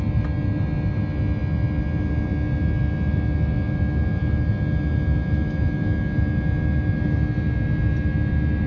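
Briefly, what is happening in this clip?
Airbus A320 cabin noise during the climb after takeoff, heard from a window seat over the wing: a steady low rush of jet engines and airflow, with a steady hum and a higher whine throughout.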